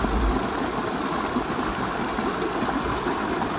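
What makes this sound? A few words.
stream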